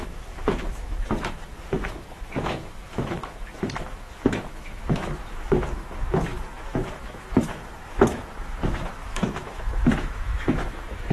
workum, het zool: marina, berth h - the city, the country & me: marina berth
short soundwalk over marina berth
the city, the country & me: august 2, 2012
Workum, The Netherlands